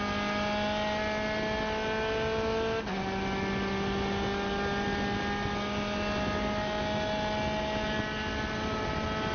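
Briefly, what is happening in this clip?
Onboard sound of a Spec Racer Ford Gen3 race car's engine at full throttle.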